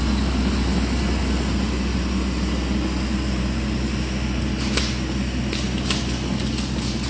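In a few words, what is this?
excavator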